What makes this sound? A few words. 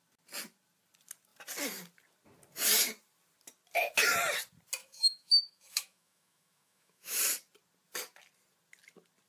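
person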